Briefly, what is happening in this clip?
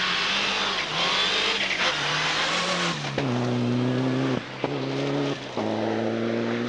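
Rally cars driven hard on a stage, their engines revving high and dropping in pitch at each gear change, with some tyre squeal and skidding. The engine sound changes abruptly a few times as different cars pass; among them are Lada 2107-type saloons.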